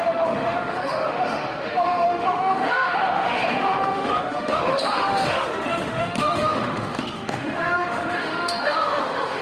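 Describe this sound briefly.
Basketball bouncing on a gymnasium's wooden floor during play, under many overlapping spectators' voices shouting.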